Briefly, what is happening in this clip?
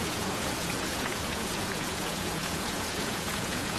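Gentle rain falling steadily: an even hiss of many fine drops pattering on a surface, without a break.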